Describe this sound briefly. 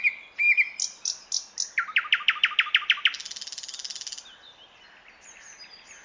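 Four songbirds sing one after another. First a thrush nightingale, with loud, varied phrases of rapid clicks and rattles.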